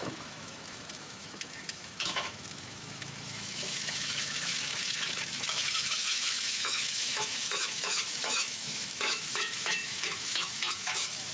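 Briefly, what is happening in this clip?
Fried rice with cabbage and greens sizzling in an oiled steel wok, with a metal spatula scraping and clacking against the pan as the rice is stirred and tossed.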